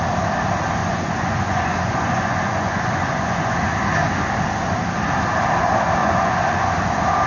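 Steady running noise inside a DART light rail car travelling at speed: an even rumble of wheels on rail.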